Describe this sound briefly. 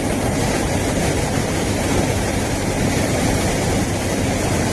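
Steady drone of aircraft engines and rushing air, heard from inside an aircraft in flight.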